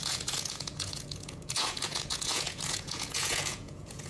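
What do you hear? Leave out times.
A Bowman Platinum foil trading-card pack crinkling and tearing as it is ripped open by hand.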